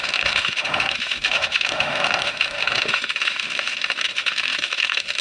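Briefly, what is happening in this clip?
Dense, steady crackle of countless tiny clicks heard underwater through an action camera's housing, typical of snapping shrimp around barnacle-covered bridge pilings.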